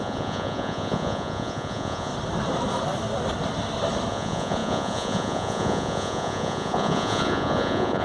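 Passenger train rolling slowly out of a station, heard from an open coach door: a steady noise of the running coach and wheels, a little louder about seven seconds in.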